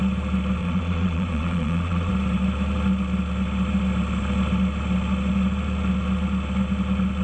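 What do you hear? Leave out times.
An engine running steadily at one speed: a low, even drone that does not change.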